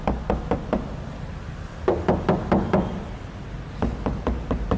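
Knuckles rapping on the steel door panels of a Maruti Wagon R, in three quick runs of about five to seven knocks each. The knocks compare a door lined with a single layer of sound-damping sheet against an undamped door of bare hollow sheet metal.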